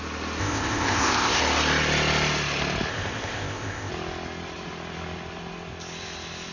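A motor vehicle passing on the road, rising to its loudest about one and a half seconds in and then fading, over a steady low engine hum.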